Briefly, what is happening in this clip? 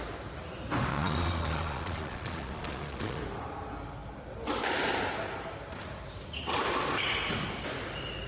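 Squash rally.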